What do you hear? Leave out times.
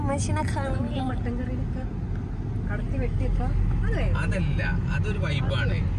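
People talking inside a moving Volkswagen car, over a steady low rumble of engine and road noise from the cabin.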